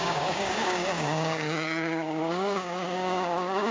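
Volkswagen Polo R WRC rally car's 1.6-litre turbocharged four-cylinder engine at full attack as the car slides past on gravel. The engine note drops about a second in and climbs again over the second half as the throttle is worked through the corner.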